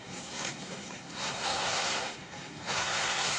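Foam-wrapped laptop sliding out of its cardboard box, the foam rubbing against the cardboard in two rustling swishes about a second each.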